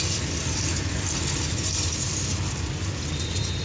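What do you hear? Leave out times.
Low steady rumble of road vehicle engines.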